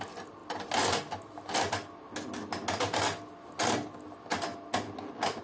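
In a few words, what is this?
washing machine dial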